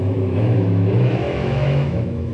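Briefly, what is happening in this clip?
Two monster truck engines revving hard in a side-by-side race.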